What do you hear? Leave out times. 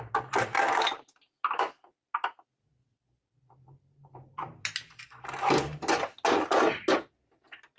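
B&D Controll-A-Door P garage door opener, its steel chassis and plastic housing knocking and clattering on a concrete floor as it is handled and turned over. The knocks come in several scattered clusters with quiet gaps.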